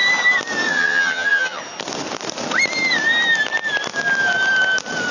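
Aerial fireworks display: repeated sharp bangs and crackling from bursting shells, with two long whistles that slide slowly down in pitch, one near the start and one from about three seconds in.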